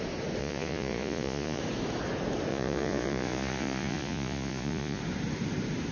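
Steady outdoor rushing noise with no distinct events, the kind of even rush that wind over the microphone or moving river water makes.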